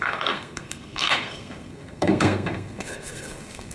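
A squeeze tube of hand cream being pressed out into a palm: a few short, noisy spurts, the loudest about a second in. A brief spoken "ja" follows about two seconds in.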